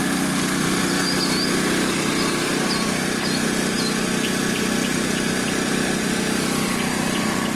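Champion 2800-watt inverter generator running steadily with no load, an even engine hum.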